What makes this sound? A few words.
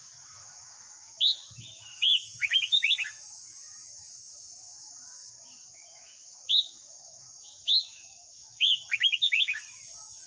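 bulbul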